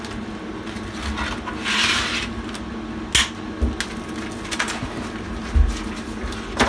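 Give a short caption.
Clear plastic zip envelopes being handled and pulled out of a ring binder.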